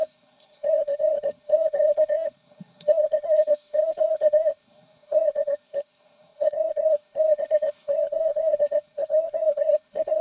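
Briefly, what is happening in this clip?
Morse code (CW) from a Mountain Topper QRP transceiver.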